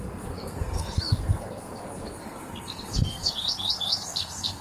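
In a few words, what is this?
songbird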